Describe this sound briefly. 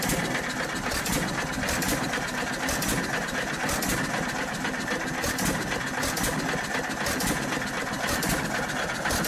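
John Deere 1 1/2 hp Type E hit-and-miss engine running on a battery and low-tension coil ignition, with no magneto.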